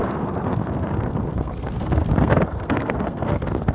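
Wind rushing over a phone's microphone during descent under a parachute canopy: a steady low rumble of airflow with irregular gusts.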